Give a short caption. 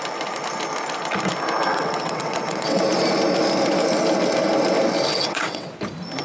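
MN-80 small lathe running while a single-point tool cuts an internal M33×1.5 thread in a brass nut, a steady machine sound with a faint high whine.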